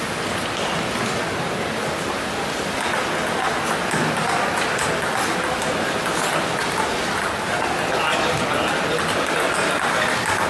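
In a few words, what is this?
table tennis ball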